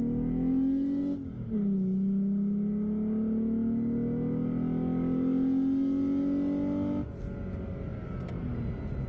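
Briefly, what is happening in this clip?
2017 Toyota Tacoma engine fitted with a K&N Blackhawk cold air intake, heard from inside the cab while accelerating.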